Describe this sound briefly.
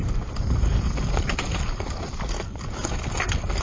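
Downhill mountain bike descending a rough, rocky trail at speed: a steady rumble of tyres on dirt and stones under a constant rattle and knocking of the bike's chain, frame and suspension over rocks and roots.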